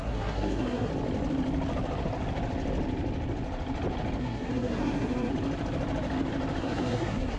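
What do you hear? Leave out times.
Boat motor running steadily in reverse, holding the boat in place against a fast wind-and-current drift, with a continuous low hum over water and wind noise.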